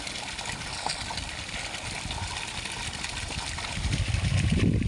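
Steady rush of running water, with a low rumble that grows louder in the last second or so.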